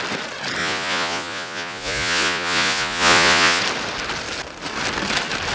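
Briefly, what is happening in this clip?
Blue plastic tarp rustling and crackling in waves as it is unfolded and spread on the ground, with wind buffeting the microphone.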